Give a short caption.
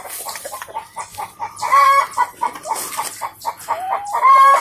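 Backyard chickens clucking: a series of short calls.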